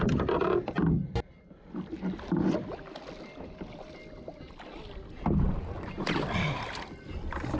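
Water splashing beside an outrigger canoe as a hooked fish is gaffed alongside, in irregular bursts, with a sharp knock about a second in.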